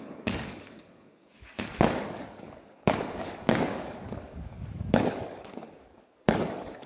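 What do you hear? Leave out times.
Aerial firework shells bursting in quick succession during a fireworks display.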